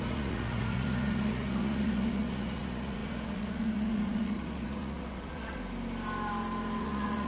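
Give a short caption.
Kubota BX23s tractor's three-cylinder diesel engine running as the tractor reverses, its backhoe left lowered instead of raised for travel, so the bucket scrapes across the asphalt pavement.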